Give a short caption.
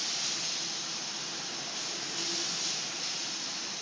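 Automatic 5-gallon bottle brush washer running, its water jets spraying inside the cabinet with a loud steady hiss.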